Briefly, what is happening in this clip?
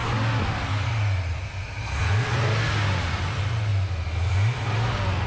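Chevrolet 350 small-block V8 being revved again and again.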